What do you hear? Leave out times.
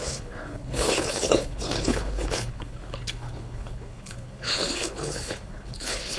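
Close-miked chewing and biting of a mouthful of chicken curry and rice.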